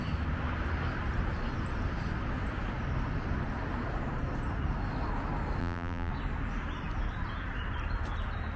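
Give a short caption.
Outdoor ambience: small birds chirping over a steady low rumble.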